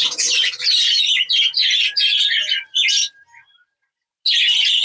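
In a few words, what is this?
budgerigar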